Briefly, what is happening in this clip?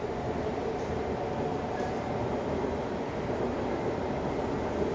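Interior of a moving SMRT C651 metro car: the steady rumble and hiss of the train running on its rails, with occasional faint clicks from the wheels and track.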